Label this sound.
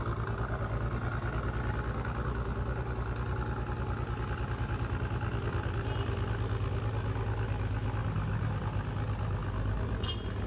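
bus engine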